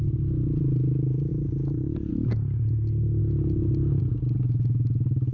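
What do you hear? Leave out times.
Kawasaki KLX 110 pit bike's small four-stroke single-cylinder engine running steadily under throttle, heard from on the bike, with a couple of sharp knocks from the rough trail.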